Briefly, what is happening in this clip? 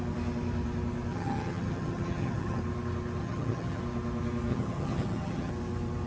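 Steady low mechanical hum, like a running appliance or fan.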